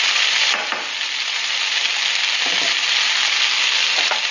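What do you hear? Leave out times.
Chicken strips sizzling steadily in a nonstick frying pan, with three short light knocks spread through it.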